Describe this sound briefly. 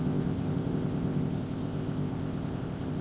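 Helicopter in steady flight, heard from inside the cabin: a loud, unchanging drone of the engine and rotor with a strong low hum.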